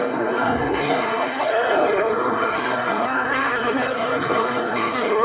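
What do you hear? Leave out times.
Church bells ringing a continuous peal, many bells sounding over one another in a steady, unbroken stream of struck and ringing tones.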